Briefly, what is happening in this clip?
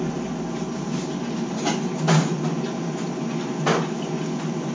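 Steady mechanical hum with several short knocks and clatters scattered through it.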